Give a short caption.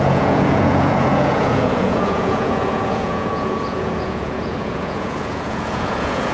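Street traffic with a city bus's engine running as it drives past, the noise swelling and easing.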